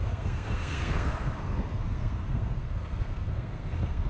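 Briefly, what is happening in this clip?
Wind rumbling on a GoPro Hero 9's microphone while riding a bicycle: a steady low rumble.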